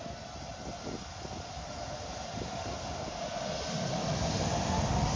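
Business jet's turbofan engines whining as the jet taxis past, growing steadily louder. The whine rises slightly in pitch, and a low rumble comes in about three and a half seconds in.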